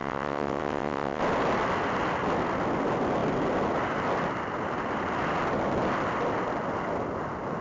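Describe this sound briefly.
Wind rushing over the microphone of a camera mounted on a powered glider in flight. It is a loud, steady roar that swells and eases slowly as the glider turns.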